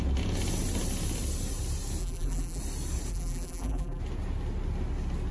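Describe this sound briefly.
GolAZ-AKA-5225 city bus running, heard from inside the cabin: a steady low engine and road rumble.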